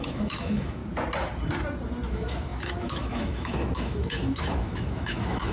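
Stainless steel chopsticks clicking and scraping against a ceramic bowl while mixing barley rice with gochujang, in irregular sharp clicks several a second.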